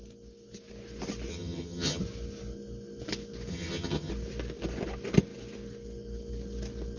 Sound effects > Objects / House appliances
EQUIPSprt-Samsung Galaxy Smartphone, CU Boxing Glove, Take Off, Put On, Velcro Rip Nicholas Judy TDC
A boxing glove taking off and putting on. Velcro rip.